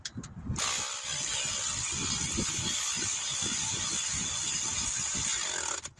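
Cordless electric ratchet running a bolt in. It runs steadily for about five seconds, starting about half a second in and stopping suddenly near the end.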